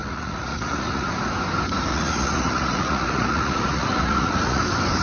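Steady outdoor background rumble with a light hiss and no distinct events. The sound shifts abruptly just after the start.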